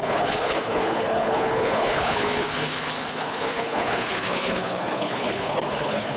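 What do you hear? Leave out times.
A stream of racing saloon cars braking into a chicane and accelerating out of it, their engines falling and rising in pitch as they pass one after another.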